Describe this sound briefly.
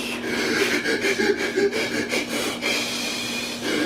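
A man doing a calming breathing exercise: several long, deliberate breaths in and out to fight off a panic attack.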